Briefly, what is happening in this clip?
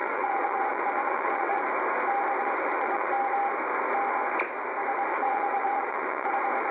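Shortwave receiver in CW mode on 16.914 MHz.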